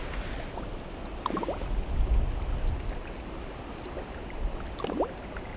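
Strong wind gusting on the microphone as a low rumble, with choppy reservoir water lapping close by. There are two brief faint high sounds, one about a second in and one about four and a half seconds in.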